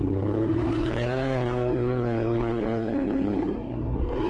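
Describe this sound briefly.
Formula Offroad hill-climb buggy's engine at full throttle up a steep sand slope.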